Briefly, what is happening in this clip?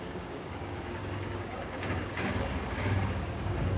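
Honda CB150F's single-cylinder four-stroke engine running and revved with the throttle to check its response.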